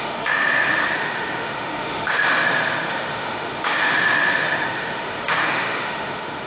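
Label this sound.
metallic hit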